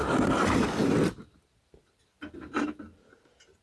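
Rustling and scraping as a cast iron barrel-stove door plate is handled and lifted in its cardboard packaging, for about a second and a half, then a pause and a few fainter handling sounds.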